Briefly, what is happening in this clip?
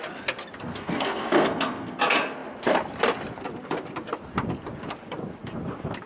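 Rapid, irregular metallic clicking and clanking of equipment being handled.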